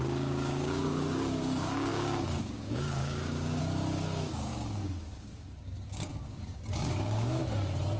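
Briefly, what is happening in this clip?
Chevy K5 Blazer's engine revving hard over and over, the pitch rising and falling in repeated surges as the truck churns through deep mud.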